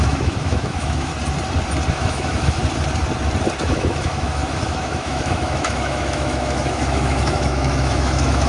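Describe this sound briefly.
Rice combine harvester's engine and threshing machinery running steadily while it cuts paddy, a deep continuous hum.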